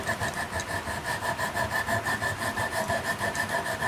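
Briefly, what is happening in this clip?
Coping saw cutting through a block of wood with quick back-and-forth strokes, the thin blade ringing as it goes, trimming a small leftover edge off the cut-out toy.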